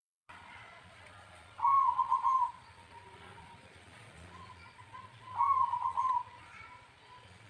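Zebra dove (perkutut) cooing: two loud, trilled coo phrases about four seconds apart, with softer coo notes between them, over a steady low hum.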